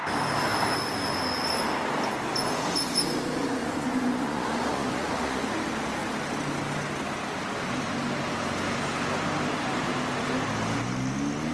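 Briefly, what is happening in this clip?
Lamborghini Huracan Spyder's 5.2-litre V10 accelerating.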